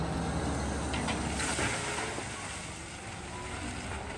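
Caterpillar large wheel loader's diesel engine running steadily under load, with a short burst of noise about two seconds in.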